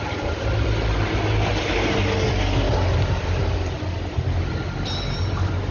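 Street traffic running by, with a motor vehicle passing close that builds to its loudest about two seconds in and then fades.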